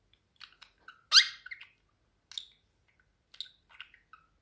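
Budgerigar making scattered short chirps and squeaks, with one loud rising call about a second in.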